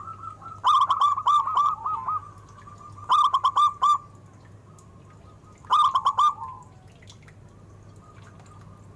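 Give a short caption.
Zebra dove (perkutut) singing.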